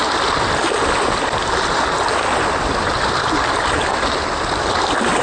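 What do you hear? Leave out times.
Choppy reservoir waves splashing against a stone embankment.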